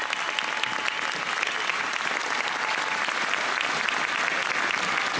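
A large crowd applauding steadily, many hands clapping at once.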